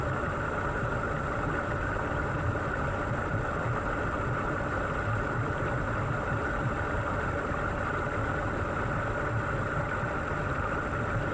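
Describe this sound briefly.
Steady, unchanging mechanical hum of an aquarium tank's water pumps and filtration heard underwater, with a thin constant high whine above it.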